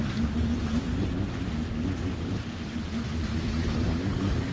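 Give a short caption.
Jet ski engine running under way, its note wavering up and down, over a steady rush of water and wind.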